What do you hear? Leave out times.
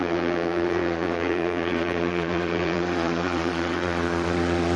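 Fiat 126p rally car's air-cooled two-cylinder engine driven hard, revving loudly with its pitch falling and climbing again a few times as the driver shifts and lifts.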